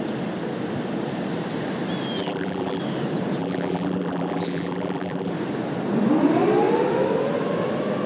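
Outdoor warning siren winding up about five and a half seconds in, its pitch rising and then settling into a steady chord of two close tones. Wind noise on the microphone runs underneath.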